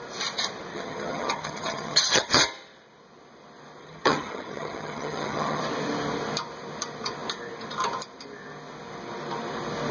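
Scattered metal clicks and clinks of a wrench and hand tools being handled at a brake caliper, over a steady workshop hum. A few louder knocks come about two seconds in, then the background drops away for over a second before another sharp knock.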